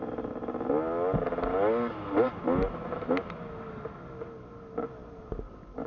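KTM 250 EXC two-stroke dirt bike engine revving, its pitch rising and falling several times in quick succession for a couple of seconds, then settling to a steadier note that slowly drops. Several sharp knocks and rattles from the bike run through it.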